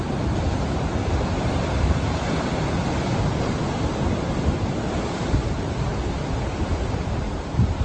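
Sea surf breaking and surging into a narrow rocky inlet between cliffs: a steady, continuous wash of churning waves.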